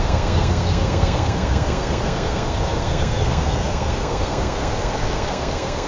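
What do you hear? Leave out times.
Low, steady outdoor rumble.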